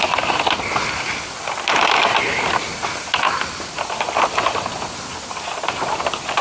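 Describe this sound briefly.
Dry branches and waterway pipes being handled.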